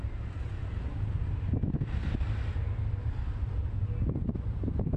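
Steady low rumble of a minibus driving along a road, heard from inside the passenger cabin, with wind buffeting the microphone.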